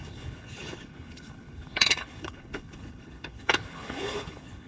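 Metal washers and parts clicking and knocking against a steel mounting plate as they are handled and set down, two sharper knocks about two seconds in and near the four-second mark, over a low steady rumble.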